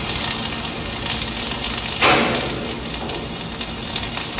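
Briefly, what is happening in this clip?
Flux-cored arc welding on carbon steel plate.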